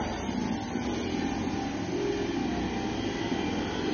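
BLS commuter train led by an RBDe 565 railcar passing close by, its coaches rolling past with a steady low rumbling drone. A hiss on top grows stronger about a quarter second in.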